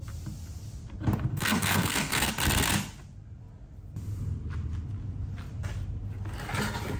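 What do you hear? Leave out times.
Screwdriver driving screws into a chainsaw's housing as the cover is fitted.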